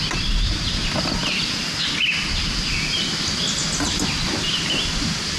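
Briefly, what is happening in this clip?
Outdoor ambience.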